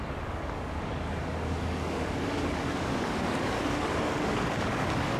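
Road traffic: cars driving through an intersection, a steady rush of tyre and engine noise that grows slowly louder toward the end.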